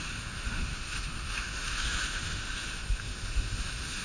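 Steady rush of wind and water from a boat under way at sea, with a low, uneven rumble underneath and no engine or voice standing out.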